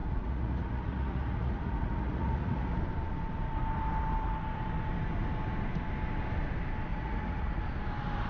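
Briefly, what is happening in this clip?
Car driving at highway speed, heard from inside the cabin: steady engine and road noise, with a thin whine that slides slowly lower in pitch.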